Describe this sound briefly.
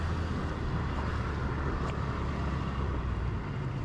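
Small boat's motor running at speed, with wind and water noise; its note wavers.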